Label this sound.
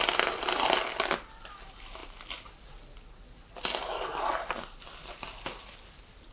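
bubble wrap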